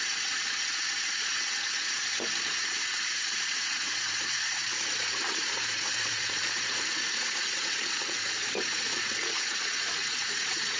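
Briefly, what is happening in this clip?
Water running steadily from an outdoor standpipe tap, splashing into a metal pot and onto a concrete drain.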